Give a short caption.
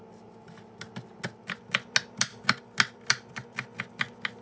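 Chef's knife chopping garlic cloves on a bamboo cutting board.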